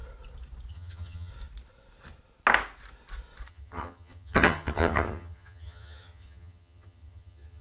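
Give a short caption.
Irregular metal clanks and knocks, about half a dozen, as hand tools and a heavy 10-inch three-jaw scroll chuck are handled on a wood-bottomed tray.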